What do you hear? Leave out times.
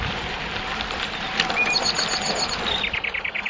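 Hardtail e-mountain bike rolling over a forest dirt trail: steady tyre and riding noise.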